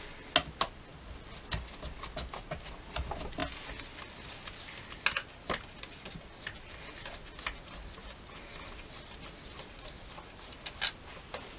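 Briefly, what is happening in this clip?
Irregular small clicks and light scrapes of a screwdriver working the cover screws out of an old Pioneer P40 chainsaw's housing.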